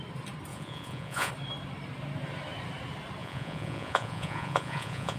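A few light plastic clicks and knocks as a car's blower motor assembly is handled and turned over in the hands, the sharpest a little over a second in, over a steady low rumble.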